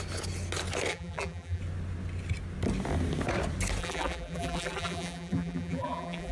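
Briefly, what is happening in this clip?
Cardboard packaging being handled during an unboxing: box flaps and folded cardboard inserts rubbing, tapping and clicking, with paper or plastic wrapping crinkling. Many short, irregular rustles and clicks.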